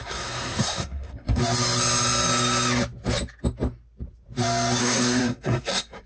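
Makita cordless drill boring 5/16-inch holes through a plastic boot sole, motor whining at a steady pitch. It runs in two bursts: a long one of about three seconds with a brief drop partway through, then a shorter one of about a second around four and a half seconds in. A few sharp knocks follow the second burst.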